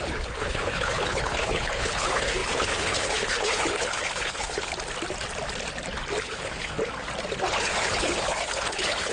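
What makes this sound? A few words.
water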